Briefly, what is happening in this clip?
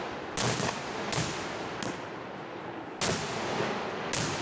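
Daytime aerial fireworks.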